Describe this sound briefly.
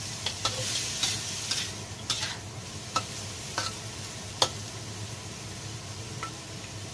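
Diced bean curd and minced pork sizzling in a wok while a spatula stirs them.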